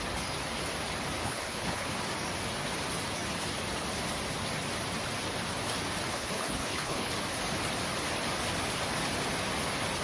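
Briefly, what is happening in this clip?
Steady rain falling on corrugated roof sheets, an even hiss.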